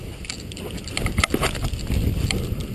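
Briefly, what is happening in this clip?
A faint electrical hum.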